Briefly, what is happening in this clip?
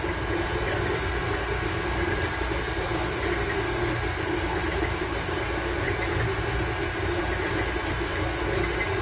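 Sunlu Terminator 3 FDM 3D printer running a print: a steady mechanical hum with a low rumble and a faint, constant high whine.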